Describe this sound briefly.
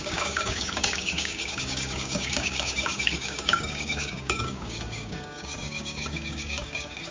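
Wire whisk beating a thin melted-butter mixture in a glazed ceramic bowl: a continuous run of quick clicks and scrapes as the wires strike the bowl.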